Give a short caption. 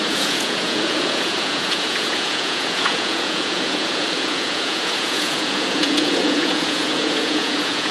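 Shallow brook flowing steadily, a continuous rushing of water over a rippling surface, with a few small clicks.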